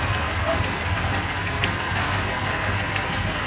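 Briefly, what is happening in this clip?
Heavy vehicle engine running steadily, typical of a crane truck idling while it hoists a load.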